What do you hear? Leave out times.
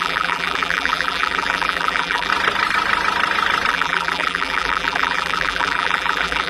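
Home-made band sawmill running steadily without load, its blade spinning free with an even whine.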